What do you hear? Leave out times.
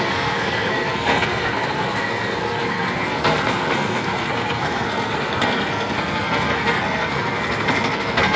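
Crawler dozers' diesel engines running steadily, with the clatter of their steel tracks as they push and spread gravel base.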